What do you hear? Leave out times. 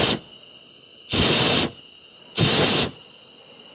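Hot air balloon's propane burner fired in five blasts.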